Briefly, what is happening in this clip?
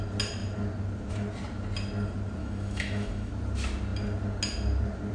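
A metal knife and fork cutting toasted bread into small pieces on a plate: scattered clinks and scrapes of cutlery against the plate, a few ringing briefly. A steady low hum runs underneath.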